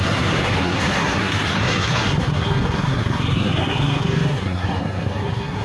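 Engine of the vehicle carrying the camera running steadily while moving along a town road, with road and traffic noise around it. It eases off slightly about four and a half seconds in, then picks up again.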